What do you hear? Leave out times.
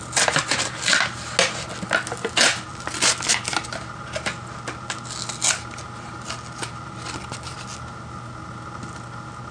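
Paper lid of an instant ramen cup being peeled back by hand.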